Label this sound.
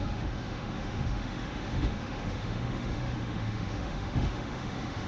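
car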